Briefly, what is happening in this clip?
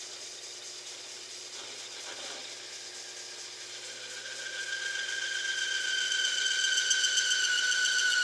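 Taig lathe parting off a thick mild steel bar with a spring parting-off tool.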